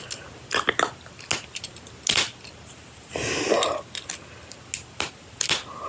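Sharp plastic clicks and snaps from a rugged AirPods case being handled, its locking lid latch and clip clicking under the fingers: a string of separate clicks, the loudest about two and a half seconds in.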